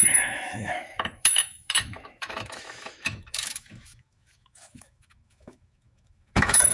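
A socket ratchet wrench working a lug nut loose from a newly pressed-in wheel stud: ratchet clicking and metal-on-metal noise with a thin high squeak as the nut breaks loose, a few more clicks, then a pause. A loud burst of sound starts near the end.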